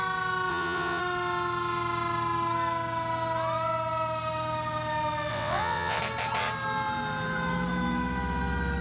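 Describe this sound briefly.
Fire engine siren wailing.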